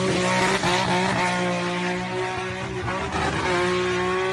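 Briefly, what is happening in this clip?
Car engine held at high revs while the rear tyres spin and squeal in a drift.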